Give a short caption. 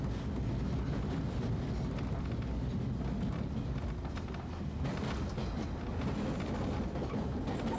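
Inside a JR 115-series electric train's motor car while it runs: a steady low rumble with a level motor hum, and a few sharp wheel clacks over rail joints.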